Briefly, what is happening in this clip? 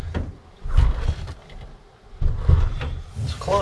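Knocks and thumps of a person climbing about inside the rear of a VW Vanagon and handling the panels by its sliding door, over a low rumble that comes and goes.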